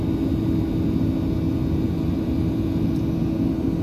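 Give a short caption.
Airliner engine noise heard inside the cabin: a steady drone with a humming tone.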